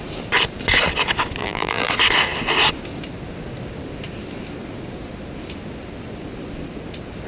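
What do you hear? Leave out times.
Close handling noise.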